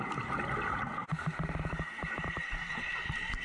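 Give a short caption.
Underwater sound recorded through a dive camera's housing.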